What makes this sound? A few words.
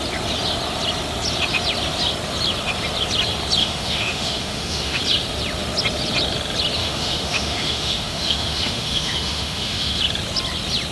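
airplane, birds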